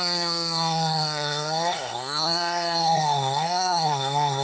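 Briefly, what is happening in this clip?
Chainsaw cutting through a felled coconut palm trunk, its engine pitch dropping again and again as the chain bites under load and climbing back between cuts.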